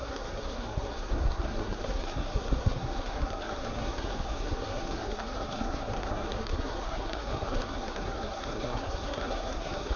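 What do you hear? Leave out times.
E-bike riding on a wet road: wind buffeting the handlebar microphone with a heavy rumble, tyre hiss from the wet pavement, and a faint steady whine from the electric motor.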